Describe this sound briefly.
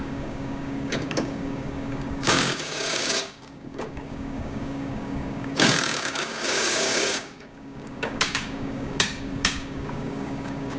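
A cordless drill working on the bolts of a small snowblower engine, with a rapid rattle for long stretches over a steady low hum.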